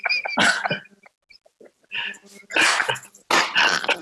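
Men laughing in short, separate bursts with silent gaps between them, over a video call.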